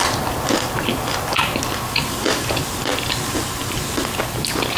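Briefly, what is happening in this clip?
Close-up chewing and crunching of crispy fried crab rangoons.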